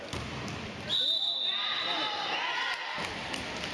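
A basketball bouncing on a gym court amid the shuffle of play, with spectators' voices in the hall. About a second in, a high steady tone starts suddenly and holds for over a second, the loudest sound here.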